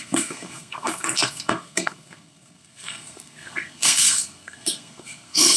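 Scattered clicks, taps and rustles of craft tools and paper being moved about on a work desk while a piercing mat is searched for, with a short lull in the middle and a louder rustle near the end.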